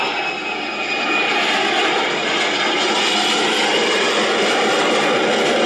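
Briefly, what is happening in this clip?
F-35 fighter jet's engine noise building steadily louder as it comes in to land.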